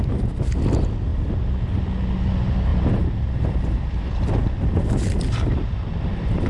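Land Rover Freelander's engine pulling steadily through deep snow, with snow spraying and scraping against the body in irregular rushes. Wind buffets the microphone.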